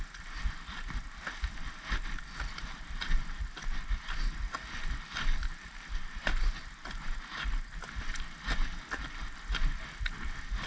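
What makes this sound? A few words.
walking sticks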